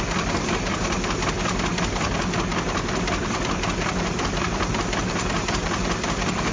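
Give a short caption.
Case steam engine running steadily as it powers a sawmill, with a fast, even beat of exhaust knocks over a continuous steam hiss.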